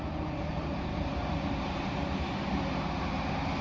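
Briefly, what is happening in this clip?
SkyTrain Expo Line car, heard from inside, running along the elevated guideway with a steady rumble of wheels on rail.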